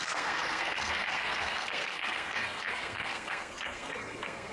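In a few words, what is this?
applause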